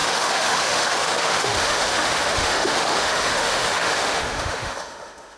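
Audience applauding, a dense steady clatter of many hands that fades away over about a second and a half near the end.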